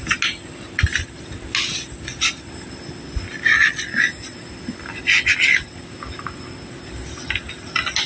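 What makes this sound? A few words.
knife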